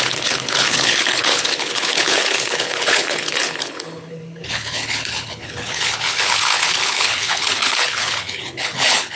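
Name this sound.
plastic packet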